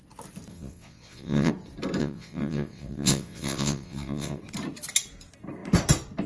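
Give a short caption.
Handling noise of metal tap parts and pliers as old washer tap spindles are worked out of the wall: irregular clinks, knocks and scrapes.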